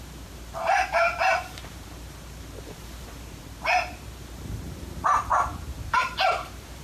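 Glam Girl Barbie interactive puppy plush playing recorded puppy barks: short high-pitched yaps in quick groups of one to three, about nine in all.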